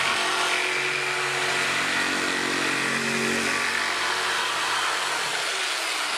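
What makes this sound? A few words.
jigsaw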